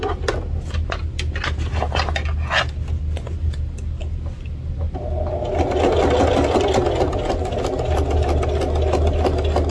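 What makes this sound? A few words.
sewing machine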